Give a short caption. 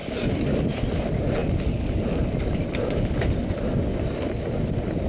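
Wind buffeting a helmet-mounted camera's microphone during a fast mountain-bike descent on a dirt trail, mixed with the rumble and rattle of the bike over the ground and scattered sharp clicks and knocks.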